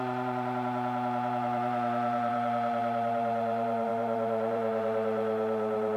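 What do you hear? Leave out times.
Federal Signal Model 5 mechanical outdoor warning siren sounding the attack signal, its steady wail of many overtones slowly falling in pitch.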